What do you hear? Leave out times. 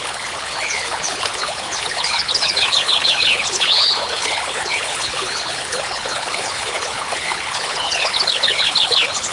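Steady trickling of a flowing stream.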